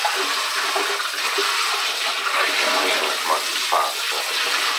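Kitchen faucet running in a steady spray into a stainless steel sink, water splashing over raw chicken wings as they are rinsed and turned by hand.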